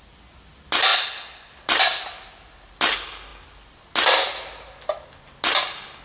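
Six shots from a Huben GK1 semi-automatic pre-charged air pistol, fired at an uneven pace of about one a second. Each shot is a sharp crack that fades out over about half a second.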